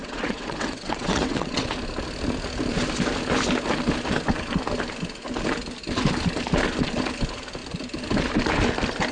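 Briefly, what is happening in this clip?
Mountain bike rolling down a rocky trail: a dense run of knocks and rattles from the bike over stones, over a steady low rumble.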